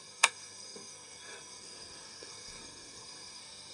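A single sharp click of a switch being flipped on the homemade voice box, about half a second in, followed by a faint steady electrical hum with a thin high whine.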